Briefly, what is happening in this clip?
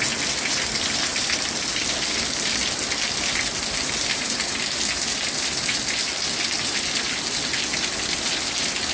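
Heavy thunderstorm rain pouring steadily.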